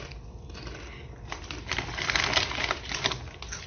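Cheese-and-onion potato chips crunching as they are chewed, in quick irregular crackles.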